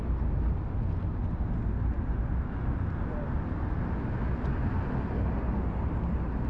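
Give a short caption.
City street traffic noise with a steady low rumble of wind on the microphone.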